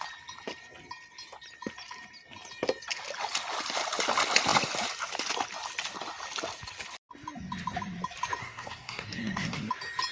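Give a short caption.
Cowbells on grazing Simmental cattle clinking and ringing on and off as the animals move.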